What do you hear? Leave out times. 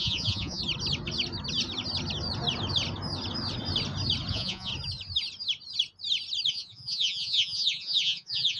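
Flock of young chicks peeping continuously.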